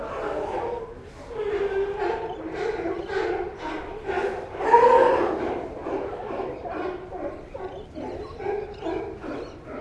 California Sea Lions, recorded municipal wharf 2, Monterey Bay, California